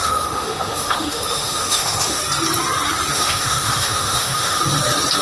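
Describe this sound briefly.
Tapioca slices sizzling as they are dropped one by one into hot oil kept on a high flame. The bubbling hiss slowly builds as the pan fills.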